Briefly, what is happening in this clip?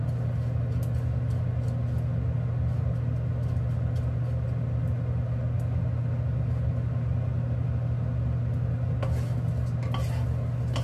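Tiny dried anchovies being stirred and dry-roasted in a nonstick frying pan with a wooden spatula: a dry rustle and sizzle with scattered clicks and taps of the spatula against the pan, over a steady low hum.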